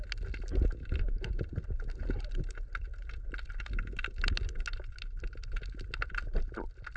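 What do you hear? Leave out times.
Underwater ambience picked up by a submerged camera: a steady low rumble of moving water with dense crackling clicks throughout.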